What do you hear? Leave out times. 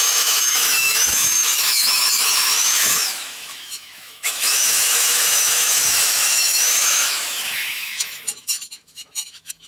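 Angle grinder clamped in a bench vise, running with a high whine while a metal part is pressed against its spinning wheel, its pitch wavering as the load changes.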